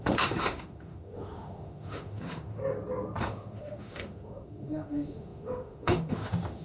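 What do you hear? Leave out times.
A kitchen knife cutting through firm homemade soap and knocking down onto cardboard-covered table, with soap blocks handled and set down. A few sharp knocks are spread through, with quieter scraping and handling sounds between them.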